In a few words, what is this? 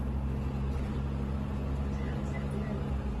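bus engine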